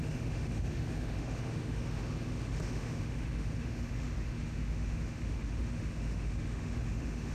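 The GMC Savana 3500's 4.8-litre V8 idling steadily, heard from inside the cab, running smooth.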